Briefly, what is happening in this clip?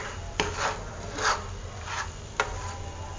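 Spatula scraping and knocking against a frying pan while stirring a dry fry of boiled egg and chana dal: about eight short, uneven scrapes and clicks.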